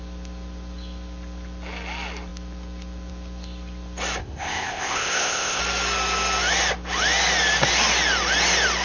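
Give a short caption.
Cordless drill running in short bursts as it widens the screw-head hole in the wooden rocker.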